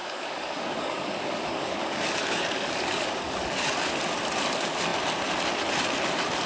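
Steady rushing noise of flowing river water and wind outdoors, with faint crinkling of a plastic bag as chopped tomatoes are tipped into a steel cooking pot.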